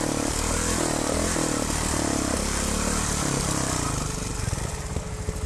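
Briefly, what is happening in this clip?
Trials motorcycle engine running as the bike picks its way down a rocky forest trail.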